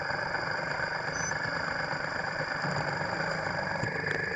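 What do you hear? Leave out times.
Motorcycle engine idling as the bike creeps through slow city traffic, with the engines of the cars and buses around it and a steady high whine over all.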